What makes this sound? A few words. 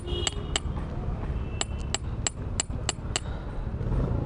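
hammer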